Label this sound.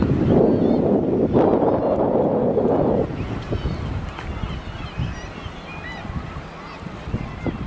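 gull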